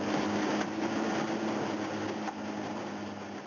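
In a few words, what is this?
boat motor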